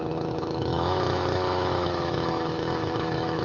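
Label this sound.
power tool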